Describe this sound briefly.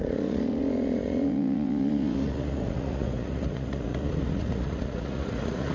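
KTM 350 EXC-F's single-cylinder four-stroke engine pulling hard as the dirt bike accelerates.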